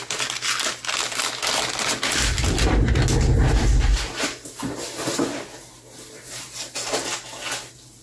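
Clear plastic zip bags crinkling and rustling as they are handled, in many quick crackles, with a dull low rumble for about two seconds near the middle; fainter scattered rustles and clicks follow.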